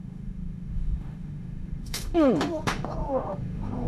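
Sharp cracks of a wooden stick striking a person, the first about two seconds in and a second just before three seconds. Each is answered by a man crying out in pain, his voice falling in pitch, over a steady low hum.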